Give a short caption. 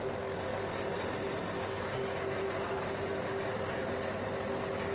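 Electric motor of a baati dough-ball-forming machine running steadily, a constant hum with mechanical whirring from its roller drive.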